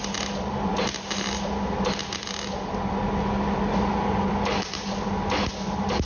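MIG welder with argon/CO2 shielding gas laying short tack welds on thin sheet steel: several brief bursts of arc crackle and sputter, separated by pauses, over a steady low hum, with a sharp click near the end.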